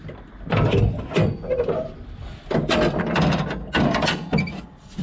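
A run of knocks and clunks on the Land Rover Perentie's steel front end as tools and a case are lifted off it and the bonnet is lowered. The knocks come about a second in, around three seconds in and twice around four seconds in.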